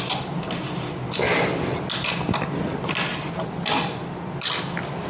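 An Allen key working the bolts of a wooden table, giving about eight sharp, irregularly spaced clicks and clinks, with a brief scrape about one and a half seconds in.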